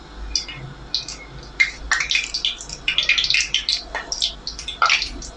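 Stuffed courgette pieces frying in hot oil: irregular crackling and spitting of the oil, with a few sharper clicks of the metal tongs against the pan.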